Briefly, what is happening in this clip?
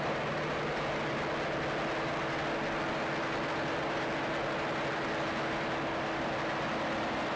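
CLAAS combine harvester running while harvesting: a steady, loud drone of the engine and threshing machinery.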